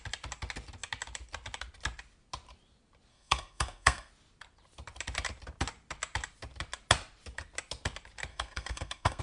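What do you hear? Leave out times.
Fast typing on a computer keyboard.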